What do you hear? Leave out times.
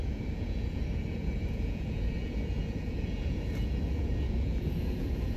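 Freight train's open-top cars rolling past, a steady rumble of steel wheels on the rails.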